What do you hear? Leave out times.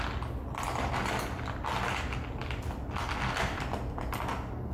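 Crayons and markers clattering in a plastic case as a hand rummages through them: irregular clicks and short rattles.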